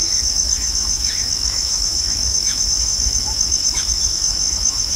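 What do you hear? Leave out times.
Steady high-pitched insect chorus, a continuous fast-pulsing trill.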